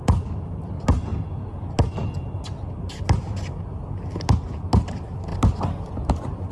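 A basketball bouncing on a concrete driveway: about eight sharp bounces, slow and uneven at first, then coming quicker in the second half.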